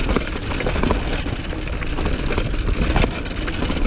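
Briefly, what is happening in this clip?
Mountain bike riding fast downhill on a dirt and rock trail: wind rushing over the microphone, with the tyres crunching over dirt and stones and irregular knocks and rattles as the bike hits bumps.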